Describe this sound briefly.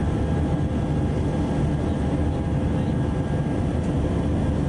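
Steady cabin noise of an Airbus A319 climbing, heard from a seat over the wing: a low, even rumble of the jet engines and rushing air, with a few faint steady tones above it.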